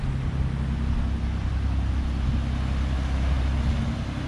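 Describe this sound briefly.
Wind buffeting the microphone.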